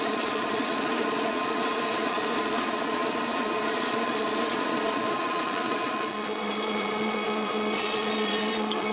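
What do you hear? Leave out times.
Woodworking power tools running in turn.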